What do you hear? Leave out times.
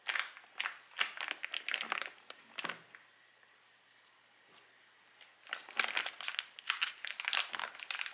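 Unboxing a motorcycle chain: cardboard box and foil wrapper handled.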